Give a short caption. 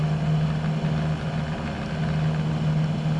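Single-engine light aircraft's engine and propeller droning steadily in cruise, heard from inside the cockpit, with slight dips in level a couple of times.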